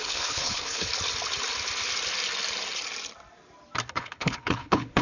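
Dry maize kernels poured from a plastic tub into a bucket of water, a steady rushing splash that stops abruptly after about three seconds. A quick run of sharp clicks and knocks follows near the end.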